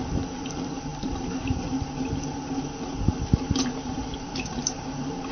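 Bathroom sink faucet running a thin, steady stream of water, with a few light splashes as a kitten paws at it. A brief, louder burst comes near the end.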